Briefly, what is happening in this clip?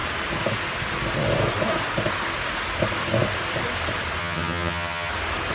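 Steady hiss of a running electric fan in the room, which is loud enough to drown out the microphone.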